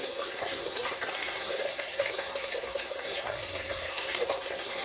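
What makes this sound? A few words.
running water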